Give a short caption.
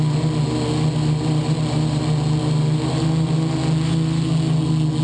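Quadcopter's electric motors and propellers buzzing steadily, heard close up from a camera mounted on its frame, the pitch wavering slightly as the craft holds its position.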